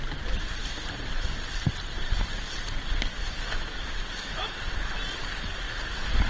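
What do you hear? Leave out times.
Water rushing and splashing past a voyageur canoe paddled at race pace, heard from on board, with a low rumble underneath and a few sharp knocks.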